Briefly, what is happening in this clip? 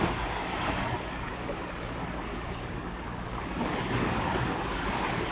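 Surf on a beach.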